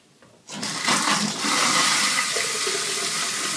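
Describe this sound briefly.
Water spraying from a handheld shower head into a ceramic basin, fed from a mixer tap through a push-in quick-fit hose adaptor.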